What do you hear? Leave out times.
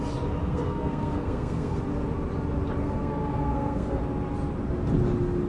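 Electric commuter train running on the rails.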